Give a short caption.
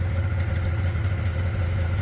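Polaris XLT three-cylinder two-stroke snowmobile engine idling steadily while warm, its three carburetors being synchronized.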